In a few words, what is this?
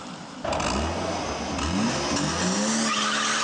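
drifting car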